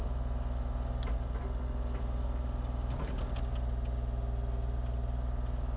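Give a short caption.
Bobcat mini excavator's diesel engine running.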